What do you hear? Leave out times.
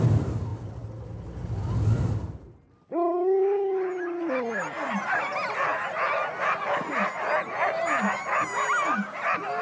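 A truck's engine cranking over and over in extreme cold without catching, with a steady low drone through its loudest stretch.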